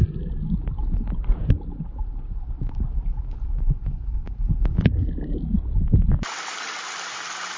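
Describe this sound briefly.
Steady sound of flowing stream water.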